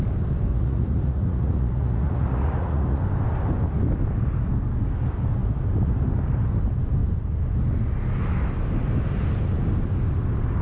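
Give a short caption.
Steady travel noise from a vehicle moving along a city street: a continuous low rumble of wind and road noise, with a few brief louder swells as other traffic goes by.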